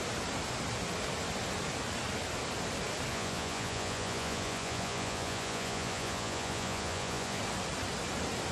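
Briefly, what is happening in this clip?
Shallow rocky stream rushing over stones: a steady, even rush of water.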